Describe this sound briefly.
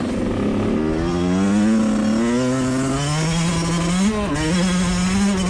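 Suzuki RM 85 two-stroke dirt bike engine under way, heard from the rider's helmet.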